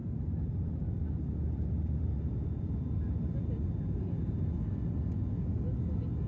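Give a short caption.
Cabin drone of an ATR 72-600 in flight: a steady low hum from its six-bladed turboprop propellers under a wash of air noise.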